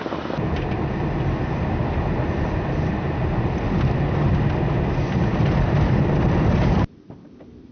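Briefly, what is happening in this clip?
Road noise heard from inside a vehicle driving on a snow-covered road.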